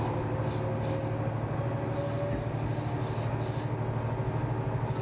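Diesel railcar of the MRT300 series running along the track, its engine droning steadily, with a few short high-pitched wheel squeals on the curve.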